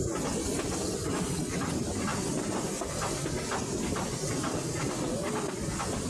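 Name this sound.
steam whistle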